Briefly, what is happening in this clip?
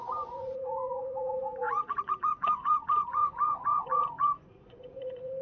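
Zebra doves cooing with their calls overlapping: quick strings of short, clipped notes over a lower drawn-out coo.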